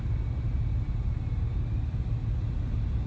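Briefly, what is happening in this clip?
Steady low rumble with wind and rushing sea heard aboard a loaded container ship pitching through heavy seas.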